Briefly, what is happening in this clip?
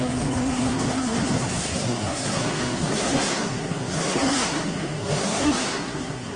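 Carbureted 540 cubic-inch big-block V8 running on an engine dyno.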